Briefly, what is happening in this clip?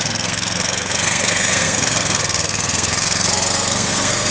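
Compact tractor's Lombardini diesel engine running steadily under load while driving a rear-mounted rotary brush cutter through tall grass.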